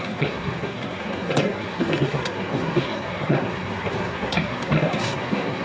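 Microwave oven running with a steady electrical hum while steel wool arcs inside it, crackling and snapping irregularly with a few louder pops.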